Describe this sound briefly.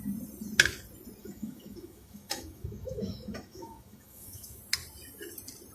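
Slotted spoon tapping and clicking against the frying pan and plate as fried chicken balls are lifted out of the oil and set down, a few sharp, separate clicks.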